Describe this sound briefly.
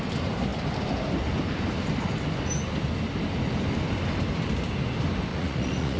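A long freight train of loaded covered hopper cars and boxcars rolling past on a curve: a steady rumble of wheels and wagons with clatter and a little wheel squeal.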